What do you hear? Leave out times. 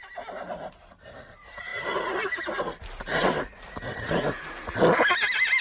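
Horse whinnying.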